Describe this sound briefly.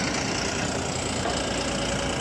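John Deere 5405 tractor's diesel engine running steadily as the tractor pulls a cultivator through wet paddy mud, with a steady whine over the engine.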